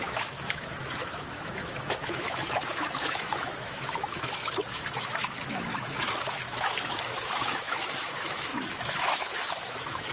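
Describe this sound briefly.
Shallow muddy creek water rushing steadily.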